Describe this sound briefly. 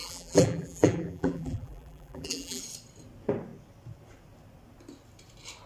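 Metal knife knocking and scraping against the neck of a plastic shampoo bottle as ground coffee is pushed in.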